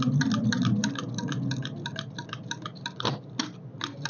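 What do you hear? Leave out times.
Enamelled copper wire being hand-wound into an angle grinder armature's slots, pulled over the paper slot insulation: a fast, even run of dry ticks and rasps.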